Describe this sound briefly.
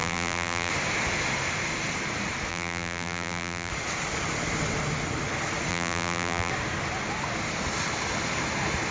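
Sea waves washing in over a rocky shoreline.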